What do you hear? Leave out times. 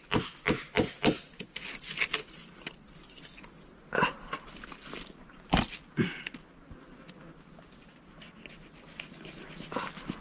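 A knife scraping scales off a fish on a wooden log in quick repeated strokes.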